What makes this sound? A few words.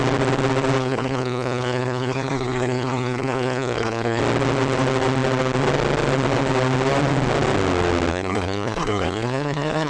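quadcopter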